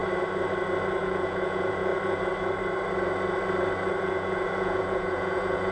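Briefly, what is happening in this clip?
Multirotor drone's motors and propellers running, picked up by the camera on the drone itself: a steady buzzing hum made of several held tones whose pitch shifts slightly as the drone flies.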